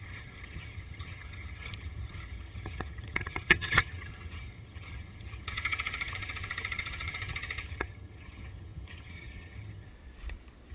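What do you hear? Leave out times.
Footsteps crunching and rustling through dry leaf litter as a player walks and runs, over a low rumble of wind and movement on the body-worn camera's microphone, with a few sharp clicks.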